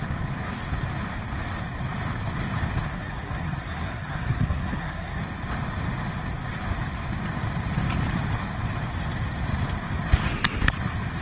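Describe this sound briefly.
Wind buffeting the microphone of a chest-mounted action camera on a moving road bike, with a steady low rumble of tyres on asphalt.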